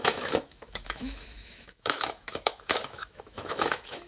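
Makeup items being handled and put into a box, with irregular clusters of clicks, knocks and rustles.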